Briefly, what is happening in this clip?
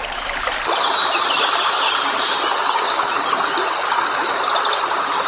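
Running water of a small forest brook, a steady rushing and gurgling. It is made of several takes.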